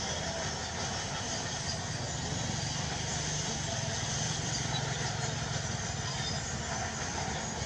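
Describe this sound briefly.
Case single-drum soil compactor backing up: its engine runs with a low pulsing throb while the reverse alarm beeps in a steady, evenly spaced rhythm.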